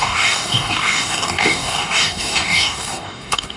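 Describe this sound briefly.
A metal spoon stirring watery tamarind sauce in a black pot, swishing the liquid and clinking against the pot's sides.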